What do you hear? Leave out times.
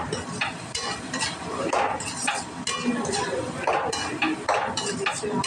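Flat spatula stirring and scraping a thick onion-and-spice masala around a steel kadhai, with irregular scrapes and knocks against the pan over the masala sizzling in oil as it fries.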